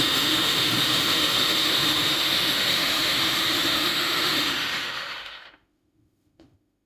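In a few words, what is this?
food chopper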